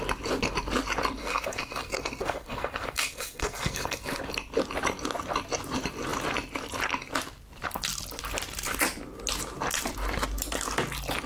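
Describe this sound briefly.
Close-miked eating sounds: steady crunching, biting and chewing of crisp honey-glazed fried chicken, with bites pulled from a wing piece.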